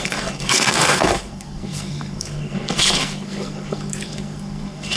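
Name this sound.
paper wrapper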